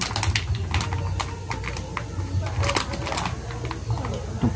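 Small card-and-plastic retail package of a USB cable being handled in the hands, giving scattered light clicks and taps in small clusters.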